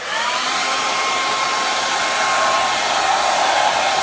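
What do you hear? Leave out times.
Hair dryer blowing poured acrylic paint across a canvas: a steady rush of air with a constant whine on top.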